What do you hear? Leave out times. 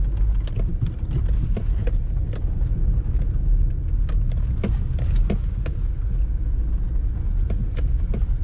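Inside a car crawling along a rutted dirt track: a steady low rumble from the engine and tyres, with frequent small knocks and rattles from the suspension and body over the bumps.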